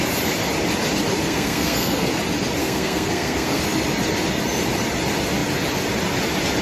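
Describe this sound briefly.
Freight train of open-top box wagons passing close by at speed, with a steady noise of wheels running on the rails.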